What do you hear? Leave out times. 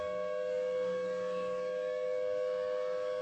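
Federal Signal Thunderbolt 1000T rotating warning siren sounding a steady dual-tone wail at full speed, its pitch holding level.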